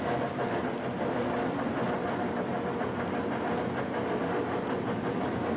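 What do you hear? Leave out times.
LeBlond 30-inch by 120-inch engine lathe running under its 15-horsepower motor, spindle and headstock gearing turning: a loud, steady mechanical running noise with a few faint clicks.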